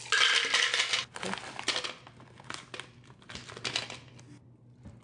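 Packaging crinkling and rustling in irregular bursts, loudest in the first second, as smoothie ingredients are handled.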